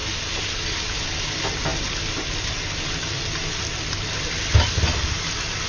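Whole fish frying in melted butter on an electric griddle: a steady sizzle. A brief low thump sounds near the end.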